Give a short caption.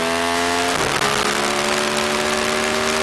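Aprilia SXV550 supermoto's V-twin engine heard onboard at race pace, with wind rushing over the bike.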